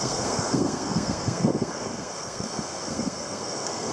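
Wind buffeting the microphone in irregular gusts, over a steady hiss of surf on the beach.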